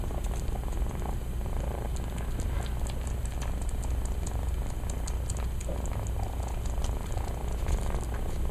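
Kitten purring steadily while it suckles on a carpet as if nursing, with many small clicks from the sucking.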